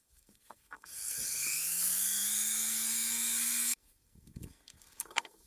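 A small handheld electric rotary tool starts about a second in, spins up with a rising whine and runs steadily for about three seconds before cutting off abruptly. Light knocks and the clink of handled metal parts come before and after it.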